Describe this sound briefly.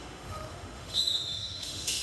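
Sounds of a basketball game in a gym: the ball bouncing and sneakers squeaking in short bursts on the hardwood floor, echoing in the large hall.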